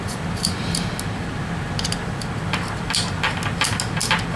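A small hand tool clicking and tapping against the opened iPod Nano's metal frame and board: scattered sharp ticks, the loudest a little past three seconds in and several more close together near the end, over a faint steady low hum.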